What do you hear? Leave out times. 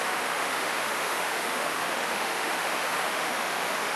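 Water of the Buna river rushing steadily, an even hiss that does not change.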